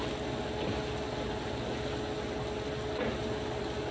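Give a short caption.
Salt cod stew sizzling in a frying pan and a small pot bubbling on a gas stove: a steady hiss under a steady hum, broken by a few sharp pops.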